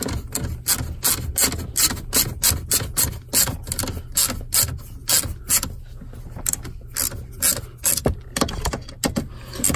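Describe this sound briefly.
Hand ratchet clicking as new 13 mm bolts are run into a steering lock housing.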